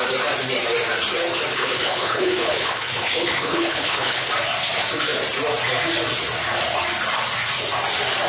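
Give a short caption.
Hands squeezing and rubbing crumbly, damp dough of glutinous rice flour and grated coconut, making an irregular soft scratchy rustle as portions are pressed into balls.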